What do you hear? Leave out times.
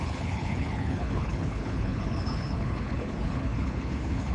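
Low-floor articulated tram rolling slowly towards the listener, a steady low rumble with a thin steady whine over it for much of the time.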